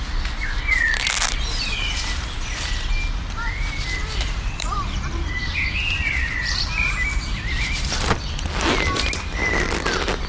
Alt-Treptow, Berlin, Germany - walk, umbrella
park and working halls sonicscape, birds, bicycles, people small talks, sandy path